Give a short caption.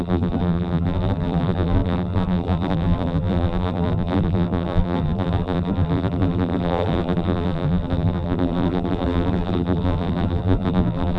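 Wind rushing hard over the camera microphone on a motorcycle at high speed, over the steady drone of the Honda CBR250R's single-cylinder engine held at cruising revs. A thin, steady high whine sits above it.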